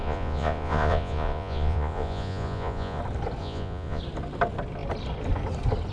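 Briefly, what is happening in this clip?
Bicycle rolling over concrete and brick pavers: a steady low tyre rumble with frequent sharp clicks and rattles as it jolts over the paving joints, and wind buffeting the microphone.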